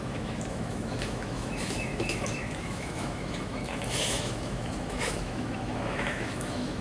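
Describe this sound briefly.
Wet chewing and mouth sounds of a man eating rice and fish curry by hand, with his fingers squishing and mixing rice against a steel plate.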